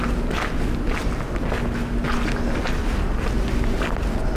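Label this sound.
footsteps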